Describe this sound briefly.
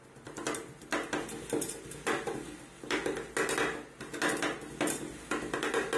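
Two metal spatulas chopping and scraping on a steel ice-roll cold pan, breaking chocolate pieces into the frozen milk base: irregular metallic clacks and scrapes.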